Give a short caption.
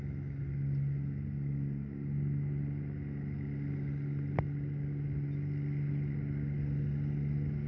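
A motor or engine drones steadily at one constant pitch.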